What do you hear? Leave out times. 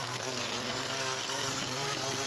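Small two-stroke engine of a gas string trimmer running at high revs, its pitch wavering up and down as the throttle and load change.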